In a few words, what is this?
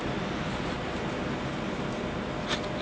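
plastic wrap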